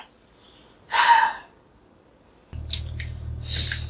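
A person's breathy exhale about a second in. Past the middle a low steady drone sets in, with a few light clicks and a short rustle near the end as a plastic Blu-ray case is slid off a shelf.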